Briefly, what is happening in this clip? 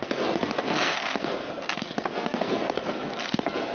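Aerial fireworks display: a dense, continuous barrage of bursting shells and crackle, with many sharp bangs in quick succession.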